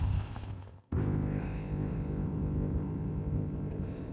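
A louder sound fades out over the first second, followed by a short gap. Then a motorcycle engine runs steadily under way, with wind noise, heard from the rider's seat.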